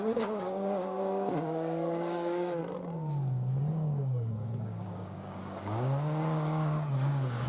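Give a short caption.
Rally car engine under hard acceleration.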